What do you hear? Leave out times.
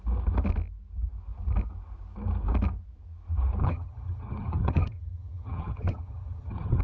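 An eight-oared rowing shell under way, heard from the rigger.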